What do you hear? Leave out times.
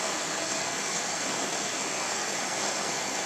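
Gas torch flame hissing steadily as it heats a brass saxophone mouthpiece for silver soldering.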